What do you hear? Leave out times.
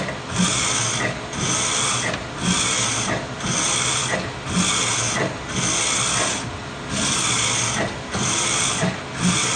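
Ricoh direct-to-garment printer printing on a T-shirt.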